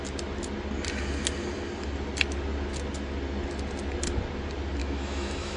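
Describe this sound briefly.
Lock pick and tension wrench working in a lock's keyway: scattered faint metallic ticks and small scrapes as the pins are set, over a steady low hum.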